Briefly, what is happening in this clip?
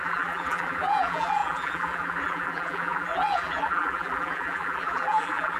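A large flock of greater white-fronted geese calling in flight: a dense, unbroken chorus of honking.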